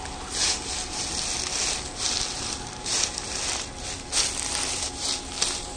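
Dry harvested mung stalks rustling and crackling in irregular bursts, about one or two a second, over a low steady rumble.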